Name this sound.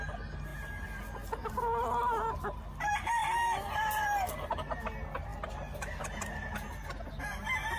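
rooster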